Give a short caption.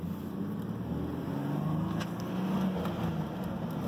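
Mazda B3000 pickup's 3.0-litre V6 heard from inside the cab while driving.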